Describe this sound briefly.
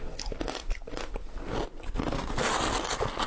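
Close-up crunching of shaved ice being chewed, a quick run of crisp crackles.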